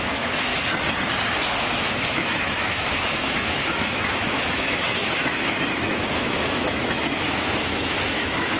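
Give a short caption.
CSX intermodal train's flatcars, loaded with highway trailers, rolling past at speed: a steady, loud rumble and clatter of wheels on rail, with a faint high wheel squeal at times.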